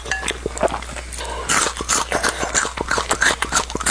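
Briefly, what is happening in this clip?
Close-miked mouth sounds of eating spicy instant noodles.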